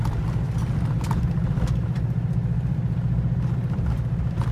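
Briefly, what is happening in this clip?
Inside a vehicle's cabin driving on a gravel road: a steady low drone of engine and tyres, with scattered small clicks from the gravel and one louder knock late on.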